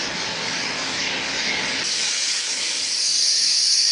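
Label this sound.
cutting torch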